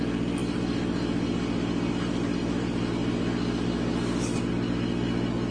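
A steady, low engine drone that holds one pitch and does not change.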